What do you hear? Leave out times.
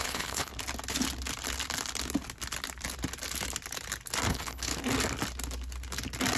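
Paper and plastic packaging crinkling and rustling as a wastebasket is rummaged through for a scrap of plastic.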